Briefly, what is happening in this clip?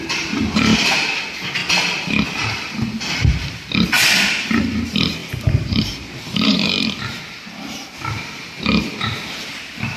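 A pen of pigs grunting irregularly.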